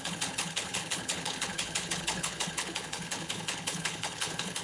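Soviet Podolsk PMZ-1A sewing machine stitching through thick stretch denim, clicking evenly at about seven or eight stitches a second.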